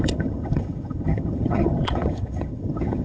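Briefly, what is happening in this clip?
A bullmastiff splashing and sloshing the water in a pool, with wind rumbling on the microphone. A few sharp clicks cut through.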